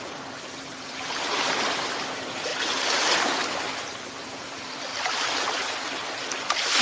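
Recording of ocean waves washing ashore, a rushing that swells and ebbs about every two seconds, with a faint steady hum underneath that stops about six and a half seconds in.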